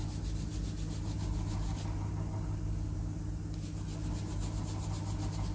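Rhythmic scratchy rubbing, several quick strokes a second, in two runs with a pause of about a second and a half between them, over a steady low electrical hum.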